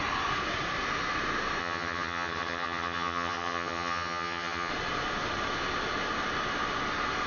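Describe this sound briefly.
Handheld heat gun blowing steadily over wet epoxy resin, a continuous rush of air with a faint steady whine. The hot air is being used to push the resin layer across the canvas and pop its air bubbles.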